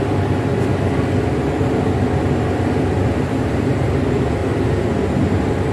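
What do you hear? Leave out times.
Steady low mechanical drone inside an LHB Vistadome railway coach, even in level throughout, with a few faint steady tones above the rumble.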